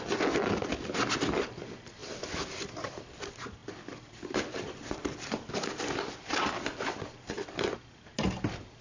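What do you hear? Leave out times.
Waxed cotton canvas rustling and crinkling in irregular handfuls as a sewn haversack is pushed and pulled right side out by hand. The stiff waxed fabric makes it hard to turn.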